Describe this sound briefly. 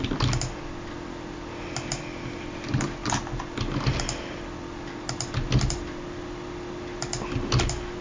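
Computer keyboard keys and mouse buttons clicking at an irregular pace, single clicks and short runs, over a steady hum.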